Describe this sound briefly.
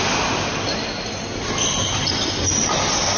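Badminton rackets striking a shuttlecock in a rally.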